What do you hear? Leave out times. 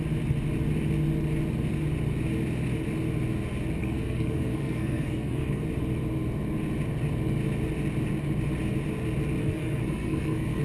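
Mercury engines of a 43-foot offshore catamaran powerboat running at low speed, a steady drone.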